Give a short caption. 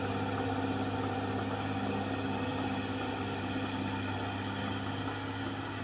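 Caterpillar D6R XL bulldozer's diesel engine running steadily.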